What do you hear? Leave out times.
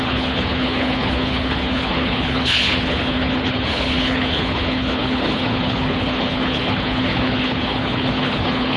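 Passenger train coaches rolling past alongside a platform: the steady rumble and rattle of wheels on the rails, with a steady low hum underneath.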